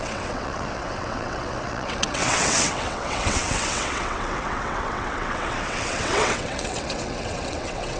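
Steady rush of a shallow river flowing over rocks, with wind. A few short splashes of water about two, three and six seconds in, as hands dip into the river.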